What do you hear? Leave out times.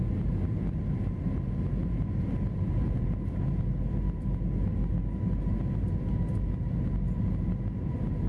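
Cabin noise of an Airbus A320 airliner in flight, heard from a seat behind the wing: a loud, steady rumble of the jet engines and airflow. A faint whine rides on top and slowly drops a little in pitch while the aircraft descends towards landing.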